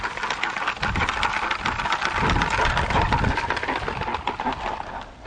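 Wheels rolling over a gravelly dirt road: a dense crunching crackle of many small clicks that fades away near the end.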